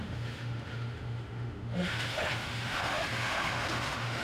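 Water splashing and streaming off a person as he rises out of an ice bath in a galvanized stock tank, starting about two seconds in. Before that there is only faint water sound over a low, evenly pulsing hum.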